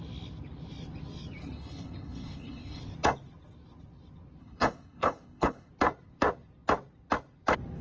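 Claw hammer driving a nail into a wooden step board: a single blow, then after a short pause a run of eight quick, even blows, about two and a half a second.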